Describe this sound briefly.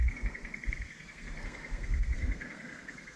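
An insect trilling.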